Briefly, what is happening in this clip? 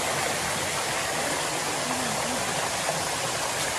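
A river flowing: a steady, even rush of water.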